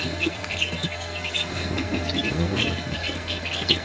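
Newly hatched Tetra and Leghorn chicks peeping constantly, many short high chirps overlapping with no pause, over a steady low hum.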